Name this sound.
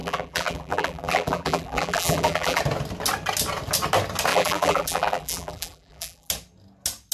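spinning top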